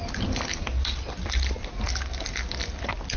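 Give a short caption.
Close mouth sounds of a person eating rice and fish curry by hand: chewing with many short wet clicks and smacks, and a few small crunches, over a faint low hum.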